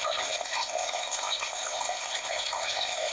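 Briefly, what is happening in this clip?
Running water trickling and pattering, a dense stream of small drips and splashes.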